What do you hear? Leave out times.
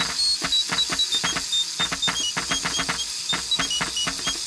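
The clockwork movement of Hans Schlottheim's 1585 ship automaton running: a dense, uneven clatter of metal clicks from its gears, levers and pinned barrel.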